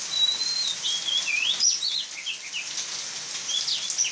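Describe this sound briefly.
Young caged oriental magpie-robin (kacer) singing short runs of quick chirping, twittering notes.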